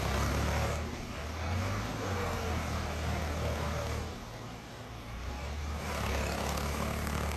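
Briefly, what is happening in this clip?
Diesel tractor engines running hard under load as one tractor tows another out of deep mud through a tow strap.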